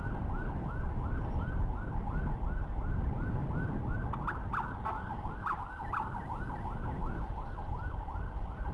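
Emergency siren in a fast yelp, its pitch sweeping up and down about three times a second, over the steady running of a motor scooter and its road noise.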